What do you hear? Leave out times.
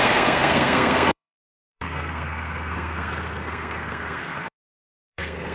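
Black Hawk helicopter hovering low over water.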